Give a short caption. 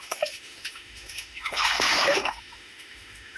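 Water splashing in a shallow creek.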